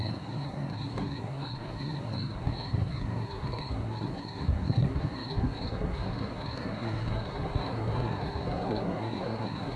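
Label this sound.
insects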